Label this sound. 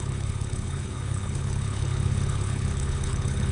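car engine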